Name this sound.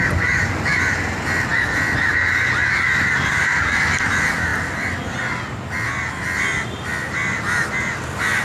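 crow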